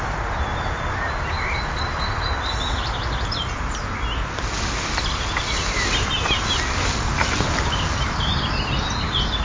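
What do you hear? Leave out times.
Several wild birds chirping and singing over a steady low rumble of wind noise.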